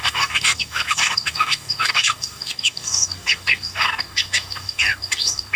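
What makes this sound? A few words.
songbird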